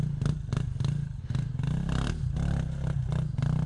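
Two-stroke dirt bike engine running and revving up and down as it rides, with repeated clattering knocks over rocks.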